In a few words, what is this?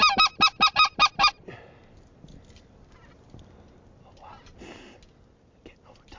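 goose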